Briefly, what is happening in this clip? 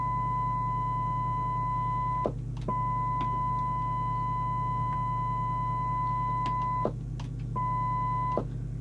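A steady, single-pitched test tone from a signal generator, received by a Skiptech TI4000FM FM CB radio and played through its speaker.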